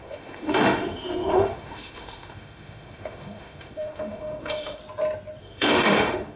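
Two loud clatters of metal cookware, about half a second in and near the end, with quieter knocks between, as thick coconut burfi mixture is tipped from a non-stick pan onto a steel plate.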